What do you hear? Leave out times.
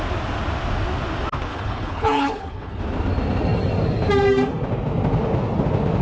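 Indian Railways express train passing in rain.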